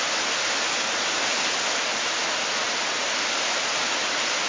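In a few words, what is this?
meltwater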